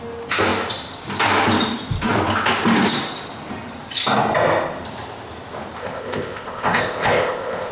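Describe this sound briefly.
A wrench clanking and scraping against the water heater's copper and brass pipe fittings as they are loosened: a run of sharp metal knocks and clicks.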